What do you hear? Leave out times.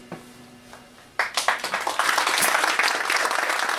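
The band's last chord ringing out and dying away.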